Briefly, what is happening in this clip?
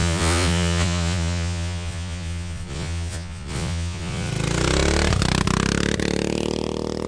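A motorcycle engine running and revving, its pitch rising and falling again and again.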